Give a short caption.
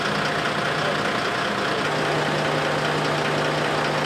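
Emergency vehicles' diesel engines idling and running, with voices in the background; the sound shifts at several cuts.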